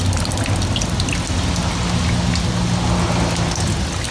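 Rainwater being poured from a bucket into a rain barrel: steady splashing and running water with many small drips and splats.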